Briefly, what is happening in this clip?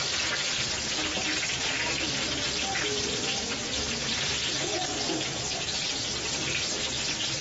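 Samosas deep-frying in a pan of hot oil.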